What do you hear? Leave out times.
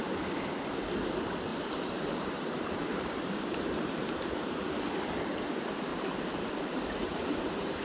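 Shallow river flowing over a riffle: a steady, even rush of running water.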